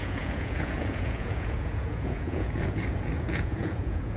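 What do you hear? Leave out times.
Fireworks going off in a continuous low rumble.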